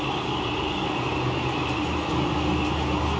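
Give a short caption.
Steady low hum with a hiss, unchanging throughout.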